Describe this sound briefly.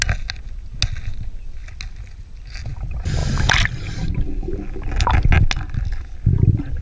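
Underwater sound of a scuba diver in a river.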